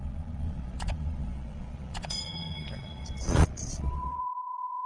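Car cabin road noise while driving, a steady low rumble with a few sharp knocks. About four seconds in it cuts off abruptly to a steady test-tone beep, the tone that goes with a TV colour-bars screen.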